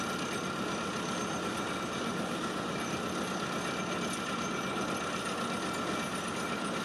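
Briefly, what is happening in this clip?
Vibratory pile hammer driving steel sheet piles.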